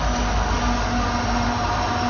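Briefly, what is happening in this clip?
Union Pacific diesel locomotives (SD70ACE-type) under power pulling a double-stack container train past.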